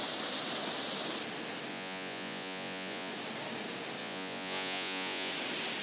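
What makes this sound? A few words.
waterfall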